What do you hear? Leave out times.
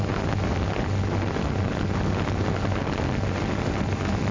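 Multirotor drone's electric motors and propellers humming steadily, recorded by its onboard camera.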